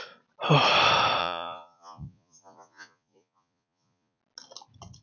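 A man's long sigh about a second in, followed by a scatter of faint clicks and small taps.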